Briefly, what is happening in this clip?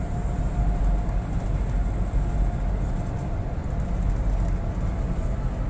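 Steady low rumble of engine and tyre noise heard inside a vehicle driving through a road tunnel.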